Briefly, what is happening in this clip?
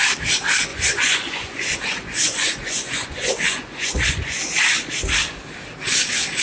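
Whiteboard duster rubbing across a whiteboard in quick back-and-forth strokes, in several spells with short pauses between them.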